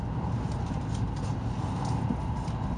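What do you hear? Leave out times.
Steady low rumble and rush of a Taiwan High Speed Rail 700T train running at speed, heard inside the passenger cabin.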